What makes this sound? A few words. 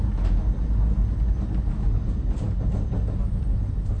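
tram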